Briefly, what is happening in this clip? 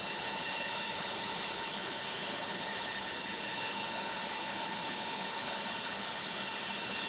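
Robotic grinding head running along the weld seams of a metal cabinet: a steady, high-pitched grinding hiss with a constant whine.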